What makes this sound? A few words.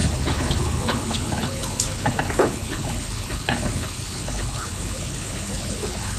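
grill pan sizzle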